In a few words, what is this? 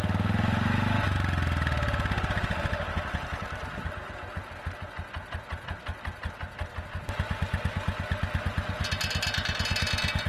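motorcycle engine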